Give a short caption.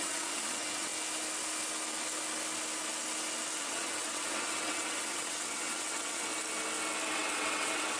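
Electrolux Grand Marquise model 1521 canister vacuum cleaner running with its power nozzle, pushed back and forth over carpet; a steady whine whose higher tones waver slightly as the nozzle moves.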